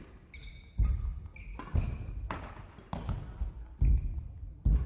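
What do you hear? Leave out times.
Badminton rally in a sports hall.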